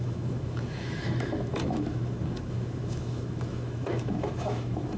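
A few scattered light clicks and taps of small objects being handled, the sharpest about four seconds in, over a steady low hum.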